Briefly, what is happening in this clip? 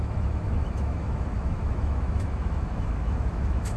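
EMD and GE diesel-electric freight locomotives running, with a deep engine rumble and a few sharp clicks.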